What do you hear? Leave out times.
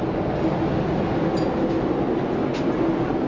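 Steady cabin noise of a Boeing 787-8 airliner in flight: a constant rush of engine and airflow noise with a low, even hum, and a few faint clicks.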